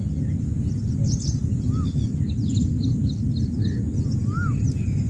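Open-air ambience: a steady low rumble with small birds calling over it. A high chirp repeats in short series, and two short whistled notes rise and fall, about one and a half seconds in and near the end.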